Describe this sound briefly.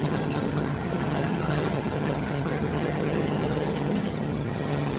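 Articulated tram passing close by on street track, its wheels and motors running steadily.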